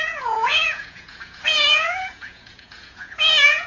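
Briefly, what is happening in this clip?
African grey parrot imitating a cat's meow: four drawn-out meows in a row.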